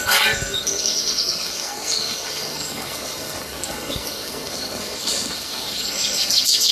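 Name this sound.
ladle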